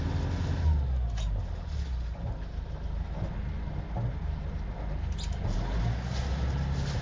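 The sailboat's inboard diesel engine running in reverse as the boat starts backing, a steady low engine note that changes about half a second in. Two short clicks are heard, one early and one a few seconds later.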